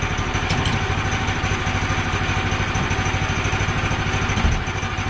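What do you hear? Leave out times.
Woodland Mills sawmill engine running steadily throughout, with several short knocks spread through it as wooden bowl blanks are moved about on the mill bed.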